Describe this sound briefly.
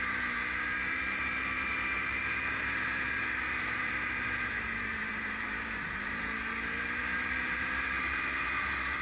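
Snowmobile engine running steadily as the sled travels at speed.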